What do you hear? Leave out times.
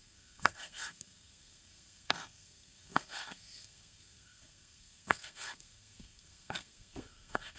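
Knife cutting through grapes and tapping a plastic cutting board.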